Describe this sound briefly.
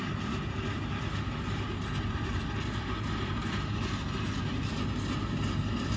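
Bizon Z056 Super combine harvester running under load while harvesting wheat: its SW-400 six-cylinder diesel engine drones steadily along with the threshing machinery.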